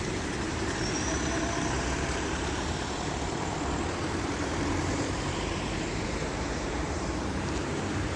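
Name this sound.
traffic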